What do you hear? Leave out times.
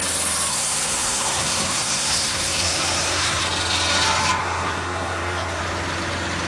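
D&L 1224 swing blade sawmill running, its engine-driven circular blade sawing through timber with a loud, even hiss over a steady engine hum.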